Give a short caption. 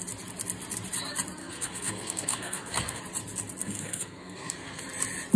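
Fillet knife cutting along a white bass on a plastic cutting board: faint scratching and scraping as the blade works through the flesh.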